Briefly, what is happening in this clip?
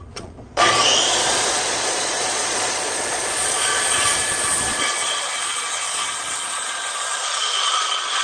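RIDGID circular saw crosscutting a 2x6 joist to final length.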